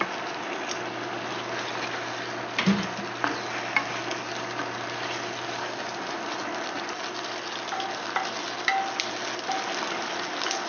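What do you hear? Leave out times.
Food sizzling in a nonstick frying pan as wooden spatulas stir and scrape through a spicy stir-fry and sauced rice.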